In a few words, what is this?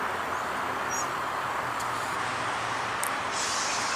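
traffic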